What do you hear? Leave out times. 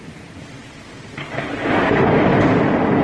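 Thunder rolling over steady rain in a thunderstorm.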